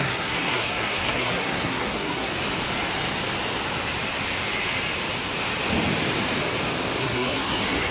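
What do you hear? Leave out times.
LMS Black Five steam locomotive 44932 hissing steam loudly and steadily as it reverses slowly.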